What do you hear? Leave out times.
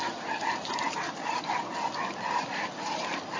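A dog whining on and off, over many short footsteps on brick paving.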